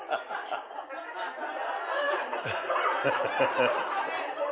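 A roomful of people laughing and chuckling together, mixed with a little talk.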